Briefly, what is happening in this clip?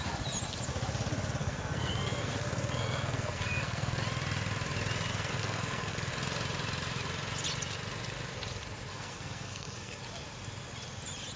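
Steady low hum of a vehicle engine running.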